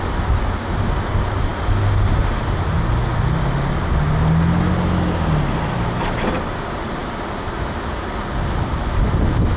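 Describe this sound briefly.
A car driving slowly, a steady low engine and road hum.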